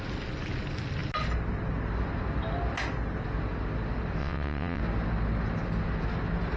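Steady hiss of food frying in hot oil over a low hum, with two sharp clicks, the louder about two and a half seconds in.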